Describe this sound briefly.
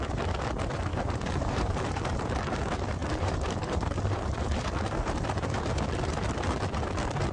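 Harley-Davidson Fat Bob 114's V-twin, fitted with an S&S cam, running steadily at highway cruising speed, a low rumble mixed with heavy wind rush on the phone's microphone.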